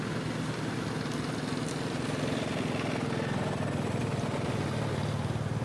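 Engine of a passing motor vehicle: a steady low drone that grows louder in the middle and eases off near the end.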